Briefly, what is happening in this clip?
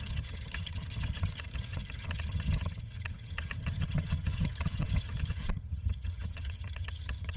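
Mountain bike descending a bumpy, snowy dirt trail, heard through a GoPro Hero4 action camera: a steady wind rumble on the microphone with constant rattling and clattering of the bike and camera over the rough ground, and a few sharper knocks.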